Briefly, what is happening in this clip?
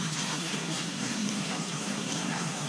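Steady hiss of water spraying onto a motorcycle during washing, with a faint low hum underneath.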